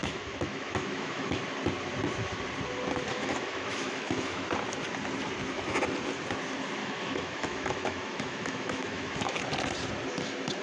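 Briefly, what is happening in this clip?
Fingers tapping and handling a cardboard craft-kit box: many irregular light taps and clicks over a steady background hum.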